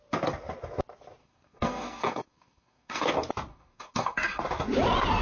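A pigeon coos at the start. Then come four separate clatters and thunks as wooden skateboard decks are tossed out onto stone paving slabs. Near the end a steady din with a gliding, wailing tone comes in.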